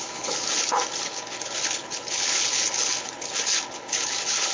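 Clear plastic bag and foam packaging crinkling and rustling as a boxed figure is handled, with one short, sharp squeak about a second in.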